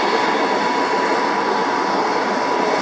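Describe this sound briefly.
Bombardier Challenger 350 business jet's twin Honeywell HTF7350 turbofans running at ramp idle: a steady jet roar with a whine held at one pitch.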